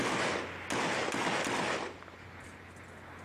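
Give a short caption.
Bursts of gunfire in a firefight, each tailing off in echoes.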